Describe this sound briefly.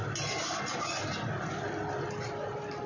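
Metal spatula stirring and scraping pointed gourds (potol) in masala gravy in a metal kadai, with a steady hiss from the cooking underneath.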